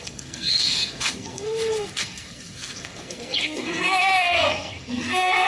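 Goats bleating: a faint bleat about two seconds in, then two loud, drawn-out bleats in the second half.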